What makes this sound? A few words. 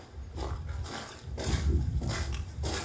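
sheep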